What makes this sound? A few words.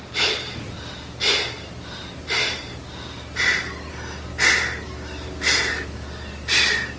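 breathing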